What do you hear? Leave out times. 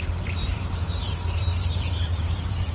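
Several songbirds singing in a mixed chorus of chirps, warbles and rapid trills, over a steady low rumble.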